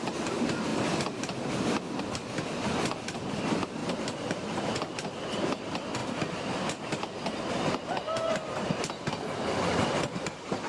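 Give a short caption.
Narrow-gauge steam train passing close by: the locomotive's steam exhaust and hiss.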